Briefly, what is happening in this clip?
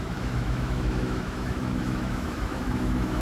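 Street traffic: the steady low rumble of vehicle engines with a low hum.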